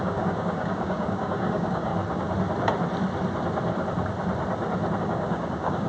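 A sailboat's auxiliary engine running steadily at low speed as the boat motors out under power, heard from the cockpit. A single short click about halfway through.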